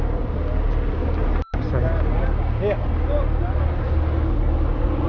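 Car engines idling close by, a steady low rumble. The sound cuts out completely for an instant a little past one and a half seconds in.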